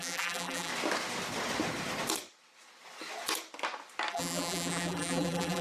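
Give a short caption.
Pneumatic brad nailer firing into pine boards.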